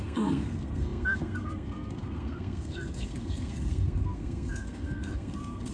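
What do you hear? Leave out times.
Wind rumbling on the microphone.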